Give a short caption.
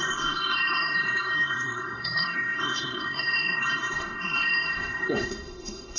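Wind chime ringing.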